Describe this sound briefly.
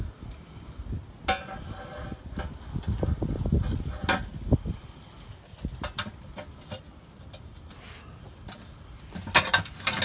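Stamped steel automatic transmission pan being lifted and held up against the transmission by hand to be bolted back on: scattered light clunks and scraping.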